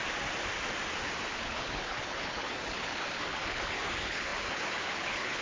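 Mountain stream of white water cascading over rocks, a steady, even rush of falling and splashing water.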